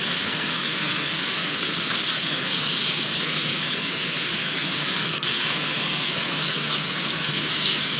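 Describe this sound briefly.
Birds chirping in many short, scattered high calls over a steady hiss of bush ambience.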